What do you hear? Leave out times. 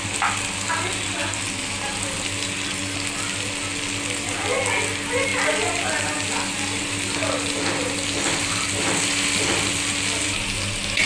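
Dry fish, brinjal and green chillies sizzling in a hot pan while a spatula stirs them, clicking and scraping against the metal.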